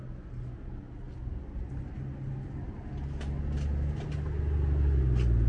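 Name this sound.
vehicle engine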